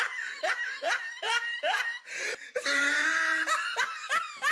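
Loud laughter: a string of short rising 'ha' sounds, about three a second, with a longer held note in the middle before the quick laughs return.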